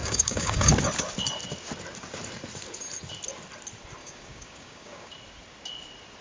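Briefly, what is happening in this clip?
Great Dane galloping on lawn grass, its paws thudding in quick footfalls.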